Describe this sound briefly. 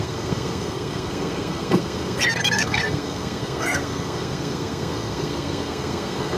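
Steady engine and road noise inside a moving vehicle.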